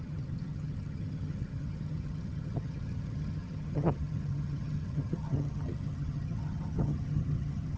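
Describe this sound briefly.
A car engine idling steadily.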